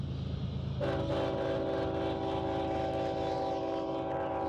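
Diesel freight locomotives' air horn sounding a long chord of several notes at once, starting about a second in and held to the end, over the steady low rumble of the locomotives' engines.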